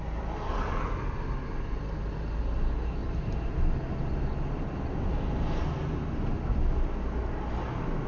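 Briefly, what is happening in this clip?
Steady low road and engine rumble of a car being driven.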